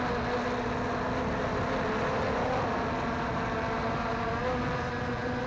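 Quadcopter drone's motors and propellers running in flight: a steady buzzing hum whose pitch shifts slightly about two seconds in and again about four seconds in.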